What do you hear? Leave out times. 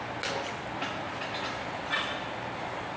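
A few sharp clicks and snaps as plastic air hose is cut and worked onto a push-to-connect fitting, over a steady low hiss.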